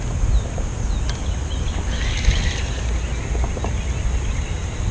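Outdoor pondside ambience: birds giving short falling chirps, busiest a little after two seconds in, over a steady low rumble.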